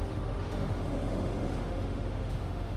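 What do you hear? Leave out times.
A heavy diesel truck running steadily, a constant low engine drone over a noisy rumble.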